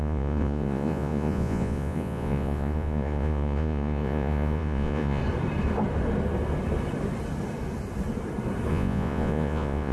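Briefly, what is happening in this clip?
Red LHB passenger coaches rolling past at speed, with a steady rumble and clickety-clack of wheels over rail joints.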